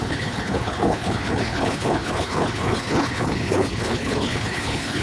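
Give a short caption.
Handheld butane torch flame hissing steadily as it is swept over wet acrylic paint to pop air bubbles.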